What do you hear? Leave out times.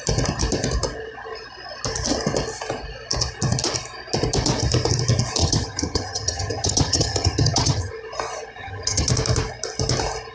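Typing a comment on a keyboard: quick runs of key clicks broken by short pauses.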